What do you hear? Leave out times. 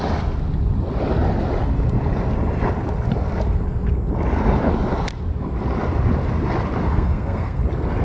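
Wind buffeting the microphone over the rush of strong river current around the boat, a steady, rough noise.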